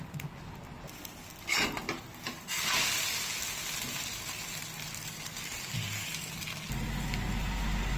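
Egg omelette frying on a cast-iron tawa: a steel spatula scrapes and knocks against the pan as the omelette is turned over, then the egg sizzles steadily. A low hum starts near the end.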